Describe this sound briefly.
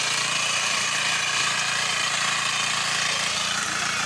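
Small engine of a walk-behind mini tiller (rotary cultivator) running steadily.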